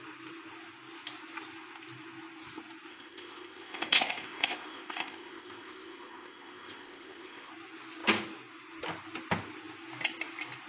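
Small carburettor parts being cleaned over an aluminium pan: scattered clinks and taps of metal on metal, the loudest about four and eight seconds in, with wet brushing and squirts of cleaning fluid over a steady low hum.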